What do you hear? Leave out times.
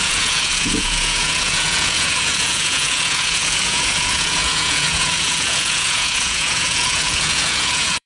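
Battery-operated toy helicopter's small 1.5-volt motor running steadily, spinning the main rotor as the hanging toy circles on its thread.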